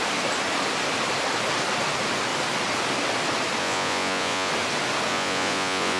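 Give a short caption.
Steady outdoor rushing noise with no clear pitch.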